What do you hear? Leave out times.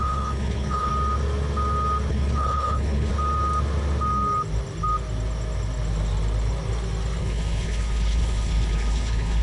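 Doosan DX140W wheeled excavator's diesel engine running steadily under work.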